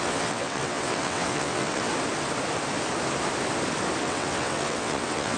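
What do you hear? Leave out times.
A rocky mountain stream rushing over small cascades, a steady loud water noise.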